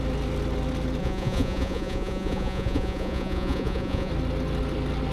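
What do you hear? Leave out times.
Zero-turn mower engine running steadily at an unchanging pitch while the mower drives a dethatcher attachment across the lawn, heard up close from the machine.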